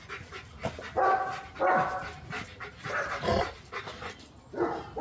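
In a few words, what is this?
dog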